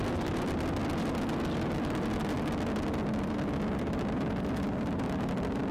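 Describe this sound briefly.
Rocket engines at liftoff in a launch recording: a loud, steady, dense noise with a low rumble.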